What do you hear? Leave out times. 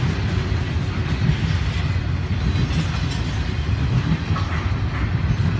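A freight train of empty double-stack intermodal well cars rolling past, giving a steady rumble of wheels on rail.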